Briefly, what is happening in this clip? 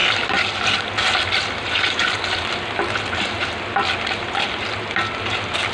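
Beef tapa sizzling as it fries in oil in a stainless steel pan, with a spatula repeatedly scraping and clicking against the pan as the meat is stirred.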